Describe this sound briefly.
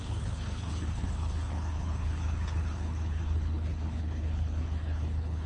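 Houseboat engine running steadily under way, a continuous low drone.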